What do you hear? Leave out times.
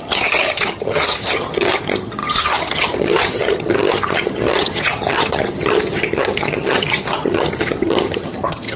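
A person biting and chewing crisp tortilla chips dipped in salsa: a dense, uneven run of sharp crunches.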